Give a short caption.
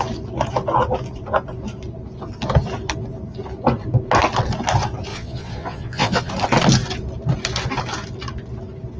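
Gloved hands opening a Donruss football blaster box: irregular cardboard rustling, scraping and tearing as the box and its packs are handled.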